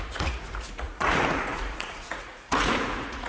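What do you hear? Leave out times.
Table tennis rally: the ball's sharp pocks off the rubber-faced rackets and the table, at an uneven pace through the exchange.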